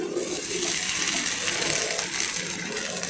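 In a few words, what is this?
frying pan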